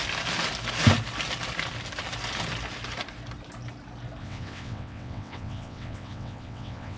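Newspaper rustling and crinkling as a glass bottle is unwrapped from it, with one knock about half a second in. The rustling stops about two and a half seconds in, leaving a faint steady hum.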